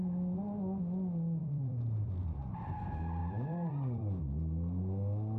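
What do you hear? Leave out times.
Suzuki Swift 1.3's four-cylinder engine, heard from inside the stripped rally car's cabin, working hard with the revs rising and falling over and over as the car is driven through corners and gears.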